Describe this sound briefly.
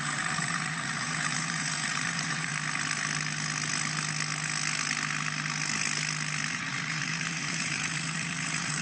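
Rice combine harvester's diesel engine running steadily while it cuts and threshes rice. A constant low hum sits under a broad rush of machinery noise, with a faint high whine.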